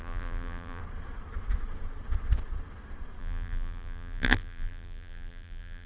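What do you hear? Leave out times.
Mountain bike riding fast over dirt singletrack, heard through a bike- or helmet-mounted action camera: wind buffeting the microphone with tyre and bike rattle underneath.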